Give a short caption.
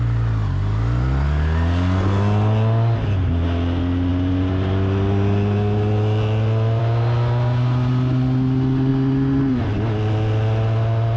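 Zongshen-built 400 cc engine of a Kawasaki Z1000 replica motorcycle under way.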